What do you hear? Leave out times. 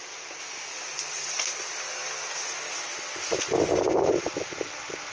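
Steady low whir of a running fan.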